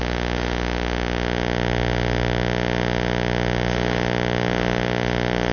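Steady electrical hum with a faint hiss underneath, unchanging throughout.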